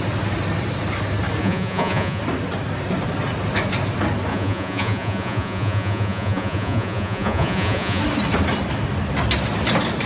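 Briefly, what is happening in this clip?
Liebherr 974 excavator with a scrap shear crushing and tearing apart a dump truck: the excavator's engine runs steadily under load while sheet metal cracks, crunches and bangs again and again, with a few sharper cracks standing out.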